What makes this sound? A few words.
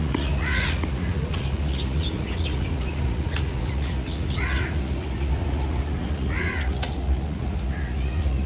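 bird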